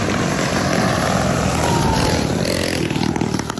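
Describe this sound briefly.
A small engine running steadily, slowly growing louder.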